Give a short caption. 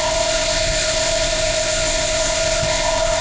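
A few light handling clicks.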